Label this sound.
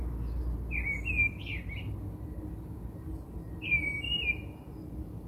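bird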